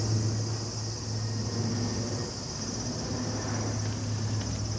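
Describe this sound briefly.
Steady outdoor background noise.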